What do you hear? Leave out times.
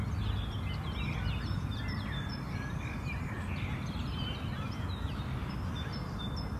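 Small birds singing and calling over a steady low background rumble.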